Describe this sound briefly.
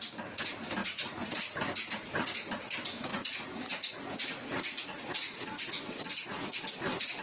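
Old Pakistani-made stationary 'desi' diesel engine running steadily, a rapid even clatter of knocks over a noisy hiss.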